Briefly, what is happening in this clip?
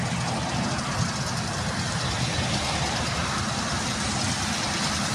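Diesel engines of a tractor pulling a grain trailer and a Claas combine harvester running steadily as they work the field, a constant low hum under a broad machine din.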